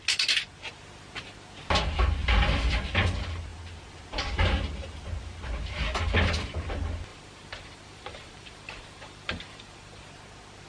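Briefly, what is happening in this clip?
Knocking and rattling of an old clothes dryer's sheet-metal frame as it is carried out by hand.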